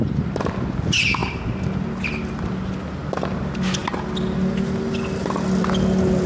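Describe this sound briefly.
Tennis ball struck by a racket and bouncing on a hard court during groundstroke practice.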